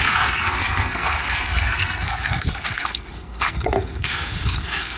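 Water trickling and sloshing, fading after about three seconds, with a couple of short knocks a little later.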